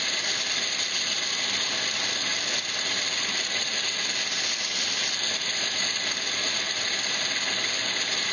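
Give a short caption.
Metal-spinning lathe running steadily with a copper kettle body turning on it: a constant whir with a high hiss that does not change.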